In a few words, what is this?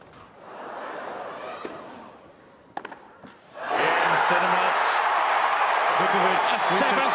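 tennis rally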